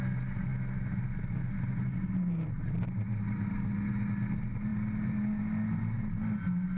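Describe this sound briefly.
Ford Escort RS2000's four-cylinder engine running hard under load, heard from inside the cabin.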